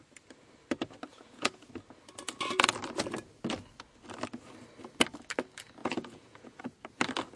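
Car key and keyring jangling, with sharp clicks, as the key is jiggled in a Nissan Sentra's ignition lock that is stuck locked. The jingling comes in a few flurries, the busiest about two and a half seconds in and again near the end.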